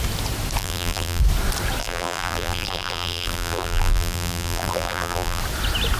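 Footsteps wading through shallow floodwater: slow sloshing and swishing of water around the legs, with heavier steps about a second and a half and four seconds in, over a low steady rumble.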